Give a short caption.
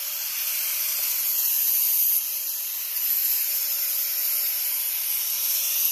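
Knocking and rustling of a gloved hand working at a John Deere 5320 tractor's dashboard instrument cluster, over a low hum.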